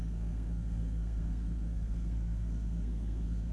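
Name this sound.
truck engine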